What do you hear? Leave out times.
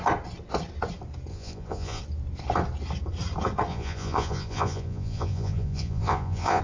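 A spoon beating a thick nokedli dumpling dough in a mixing bowl, knocking and scraping against the bowl at an uneven pace.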